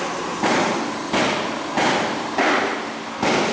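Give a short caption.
Pneumatic liquid filling machine cycling.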